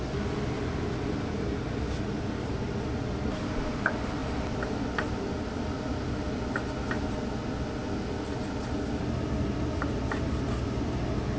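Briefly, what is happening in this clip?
Dishes and metal utensils clinking and clattering in a restaurant kitchen over a steady background hum.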